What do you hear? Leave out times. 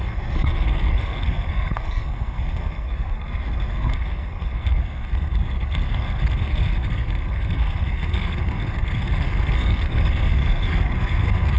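A land yacht rolling across a hard dry lake bed under sail.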